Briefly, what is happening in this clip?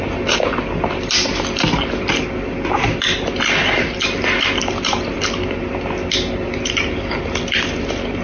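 Close-up chewing and mouth smacks of a person eating meat off neck bones with their hands.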